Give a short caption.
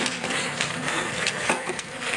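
Steady running motor noise from shop machinery, with a few light knocks.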